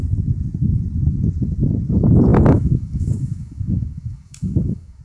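Wind buffeting the phone's microphone in gusts: a low rumble that swells to its loudest about two and a half seconds in and dies away near the end.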